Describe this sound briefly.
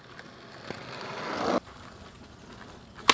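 Skateboard wheels rolling over rough asphalt, with sharp wooden clacks of the tail popping and the board landing on flat ground tricks, often in quick pairs. The rolling noise starts and stops abruptly several times as the clips change.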